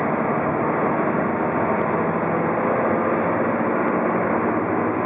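Steady cabin noise of a Ford Fusion at speed on a wet track: engine drone under a constant wash of tyre and road noise.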